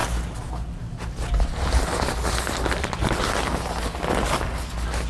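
Large waterproof ATV cover rustling and crinkling as it is pulled and handled over its PVC frame, with scattered light knocks.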